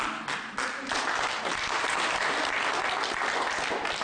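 A crowd applauding: a few separate claps at first, building within about a second into full, dense clapping.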